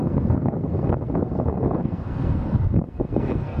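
Wind buffeting the microphone outdoors, a loud, uneven rumble with no clear steady tone.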